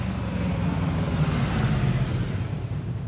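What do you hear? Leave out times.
A road vehicle passing.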